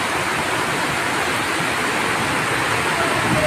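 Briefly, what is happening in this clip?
Heavy rain pouring onto paved ground and roofs: a dense, steady hiss of falling water.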